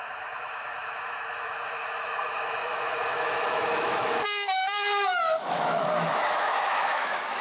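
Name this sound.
train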